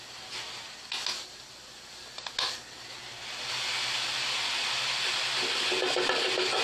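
A couple of sharp clicks, then a steady electric whir builds from about two and a half seconds in and holds: a small clip-on fan and the drill press's motor running. Near the end a rougher, fluttering whine joins in.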